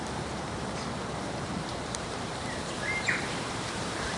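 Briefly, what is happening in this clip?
Steady hiss of outdoor background noise.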